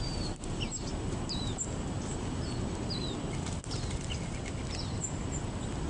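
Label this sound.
songbird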